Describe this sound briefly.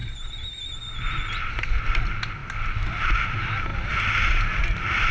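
Helmet-camera audio of a mountain bike descending a rough dirt trail: a steady rumble of wind on the microphone and clicks and rattles from the bike over bumps.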